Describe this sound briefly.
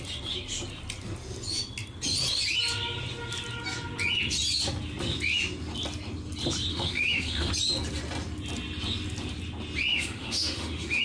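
Eating by hand from a metal plate: fingers scraping rice across the plate, chewing and lip smacks.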